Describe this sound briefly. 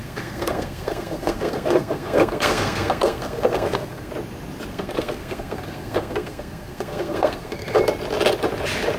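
Hands handling a boxed collectible action figure and its packaging: scattered sharp clicks and taps with spells of rustling.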